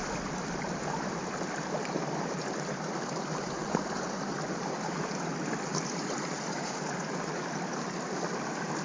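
Steady rush of a flowing stream or river, with one short click about halfway through.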